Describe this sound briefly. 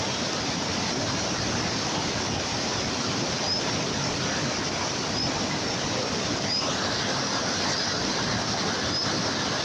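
Steady rushing of whitewater river rapids.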